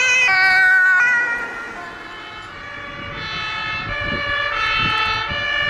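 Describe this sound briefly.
Emergency-vehicle two-tone sirens.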